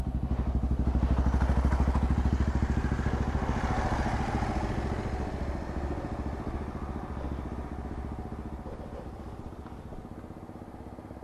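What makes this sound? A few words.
motorcycle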